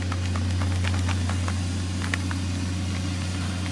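A steady low mechanical hum from an unseen motor running without change, with a few faint ticks over it.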